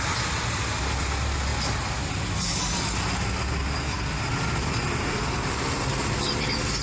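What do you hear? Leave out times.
Engine and road noise heard from inside a moving vehicle in city traffic.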